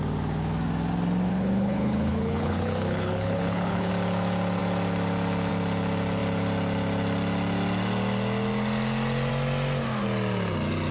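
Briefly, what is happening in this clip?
Pickup truck engine held at high revs during a burnout, the rear tyres spinning in smoke. Its pitch sags.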